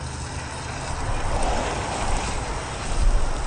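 Food sizzling in hot peanut oil in a frying pan on a propane camp stove, under a gusty wind rumble on the microphone that comes and goes and is the loudest sound.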